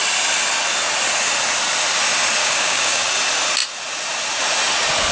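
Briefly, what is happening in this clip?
DeJur 750 film projector running with its lamp lit, its cooling blower and mechanism making a steady airy hiss.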